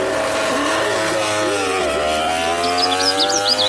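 Racing motorcycle engine running as the bike pulls away from a standstill, its pitch dipping about two seconds in and then climbing again. It cuts off abruptly near the end.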